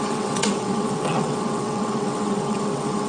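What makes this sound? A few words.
room hum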